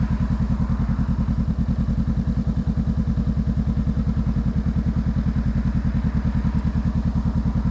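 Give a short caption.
Honda Rebel 500's parallel-twin engine, heard from the rider's seat.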